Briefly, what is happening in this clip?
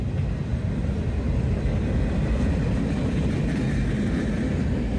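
Freight train cars rolling past close by: the steady rumble of steel wheels on rail from a long string of tank cars, boxcars and hoppers.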